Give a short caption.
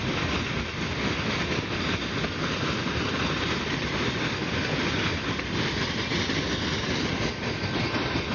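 Freight train of tank cars rolling past, a steady noise of steel wheels running on the rails.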